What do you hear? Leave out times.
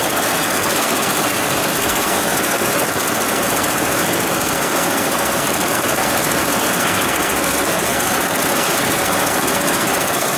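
HIGHTEX 7201 single-head, 12-needle commercial embroidery machine running steadily while stitching a design: a fast, even mechanical clatter of the needle strokes, with a faint steady hum underneath.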